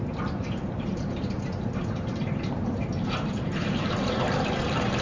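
Water pouring from a plastic bottle into a metal cooking pot: a steady splashing stream that grows a little louder near the end.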